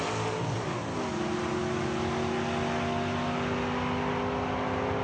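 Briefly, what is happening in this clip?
Drag race launch of a Ford-powered 1968 AMX against a white Ford Mustang, both with manual gearboxes: engines rumbling at the starting line.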